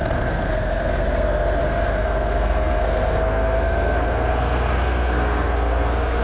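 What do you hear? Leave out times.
Paramotor engine and propeller running steadily.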